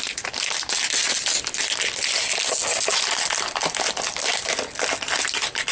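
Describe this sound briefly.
Plastic wrapper of a king-size Oreo package crinkling and crackling steadily as it is handled and opened.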